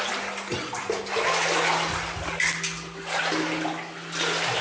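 Water splashing and sloshing underfoot as someone wades through shallow water in a mine tunnel, in uneven strokes, with a steady low hum underneath.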